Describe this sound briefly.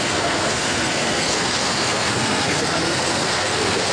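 Floodwater rushing steadily along a street, a continuous turbulent wash of running water.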